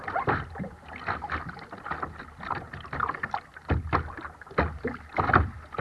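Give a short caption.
Choppy waves slapping and splashing against a kayak's hull, close to the water line, with irregular louder thumps as bigger waves hit.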